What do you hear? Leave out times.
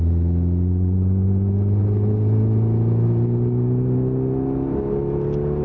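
Turbocharged four-cylinder engine of a tuned Lancer/Inspira built to Evo X spec, heard from inside the cabin while accelerating hard on a road tuning run.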